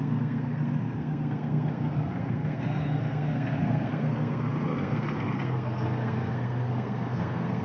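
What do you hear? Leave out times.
Rice combine harvester's diesel engine running steadily under load.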